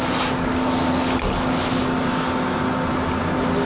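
Light rail train running: a steady electric hum over the rumble of the car on the track, with a single sharp click about one and a half seconds in.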